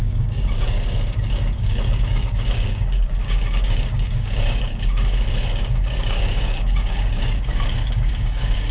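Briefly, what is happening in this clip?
Engine of a 1978 GM square-body farm truck, heard from inside the cab. It runs steadily.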